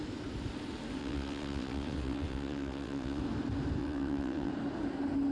Sound effects > Vehicles
14tram intown
A tram is passing by in the city center of Tampere. Recorded on a Samsung phone.
traffic, tram